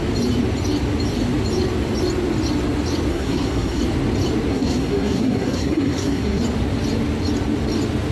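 Hundreds of đàn tính lutes strummed together in a steady beat, about two to three strokes a second, blending into a dense, even wash of sound.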